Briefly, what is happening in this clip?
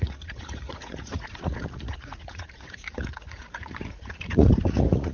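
Several dogs lapping liquid from a plastic tub, with quick irregular slurps.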